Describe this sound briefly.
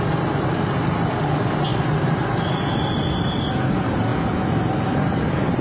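Steady, loud vehicle and road noise of traffic moving along.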